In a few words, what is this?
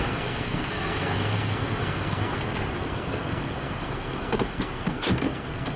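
vehicle engine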